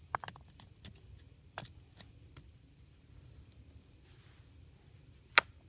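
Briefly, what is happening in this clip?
Scattered sharp knocks and clicks from hands-on camp work.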